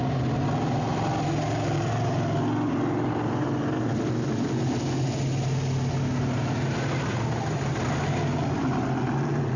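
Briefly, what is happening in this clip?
Dirt modified race cars' V8 engines running at low, even speed, a steady deep rumble with no sharp revving.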